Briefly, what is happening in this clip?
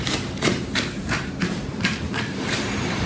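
Kitchen knife mincing an onion finely on a plastic cutting board.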